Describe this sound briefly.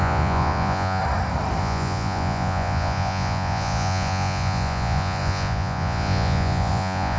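Boeing 737-800's CFM56 jet engines running at taxi power while the aircraft moves along and turns on the runway: a steady whine over a low rumble, gradually fading as the aircraft turns away.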